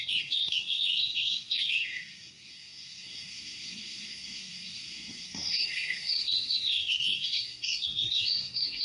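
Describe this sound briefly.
Birds chirping and twittering in rapid bouts of high notes, with short pauses between bouts, over a faint steady high buzz.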